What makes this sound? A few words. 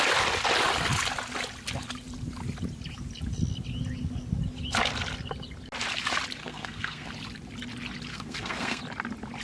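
water splashing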